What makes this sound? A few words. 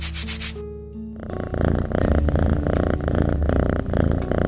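cat purr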